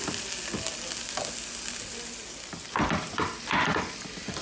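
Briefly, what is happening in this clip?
Chef's knife chopping vegetables on a bamboo cutting board.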